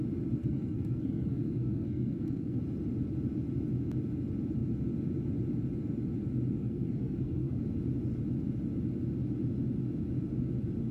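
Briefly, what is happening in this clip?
Steady, low cabin noise of a Boeing 737 jet airliner in flight on its descent: engine and airflow noise heard from inside the cabin, with a faint steady whine above it.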